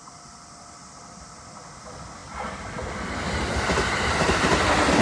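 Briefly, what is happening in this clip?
A long JR East suburban electric train in green-and-orange stripes passes close by at speed.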